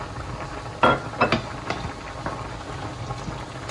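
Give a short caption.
Onion, mushrooms and red peppers frying in olive oil in a pan, sizzling steadily.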